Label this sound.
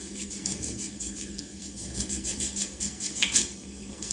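knife cutting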